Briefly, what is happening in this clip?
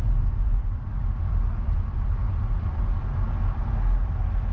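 A car driving, with a steady low rumble of engine and road noise that holds evenly throughout.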